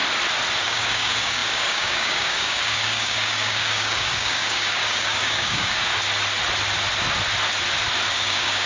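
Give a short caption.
Heavy monsoon rain pouring steadily.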